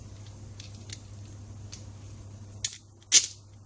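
Small handling clicks from fitting a motorbike alternator stator onto a bicycle wheel hub: a few faint ticks, then three short, sharp clicks in the last second and a half.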